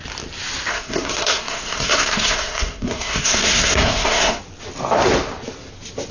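A cardboard mailing tube being slit open with a cutter and pulled apart, then a rolled canvas being lifted out of it: paper and cardboard scraping and rustling, with one louder rustle about five seconds in.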